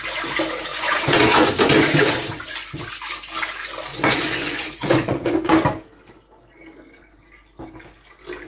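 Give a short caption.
Tap water running into a stainless steel kitchen sink, with a few clanks of a metal bowl against the sink.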